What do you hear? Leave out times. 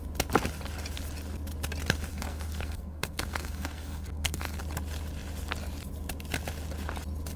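Soft reformed gym chalk, dyed and shaped into blocks and donuts, being crushed and crumbled by hand: an irregular run of soft crunches and dry crackles as the pieces break into powder.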